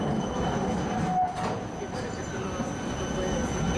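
A Siemens Combino low-floor tram rolls close past on curved track, its running gear rumbling, with steady high wheel squeal from the curve. A brief louder note comes about one and a half seconds in.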